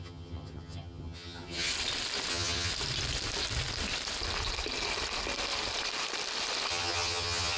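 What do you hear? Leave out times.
Chopped onions sizzling in hot oil in a large black wok.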